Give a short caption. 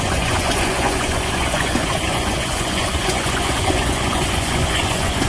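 Steady trickling, running water.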